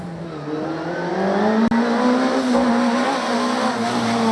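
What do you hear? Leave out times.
A Fiat Ritmo race car's four-cylinder engine revving hard through tight bends, its note rising and falling with throttle and gear changes.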